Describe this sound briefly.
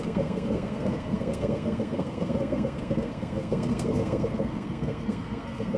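Running noise heard inside a 683-series electric train: a steady rumble of wheels on rail with a few sharp clicks.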